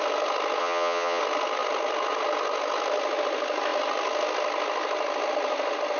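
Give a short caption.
JCB 3DX backhoe loader's diesel engine running steadily under load as its backhoe arm digs and loads soil.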